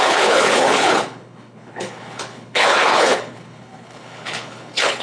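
Duct tape pulled off the roll: one long pull of about a second, a shorter pull about two and a half seconds in, then a couple of brief tears and handling rustles.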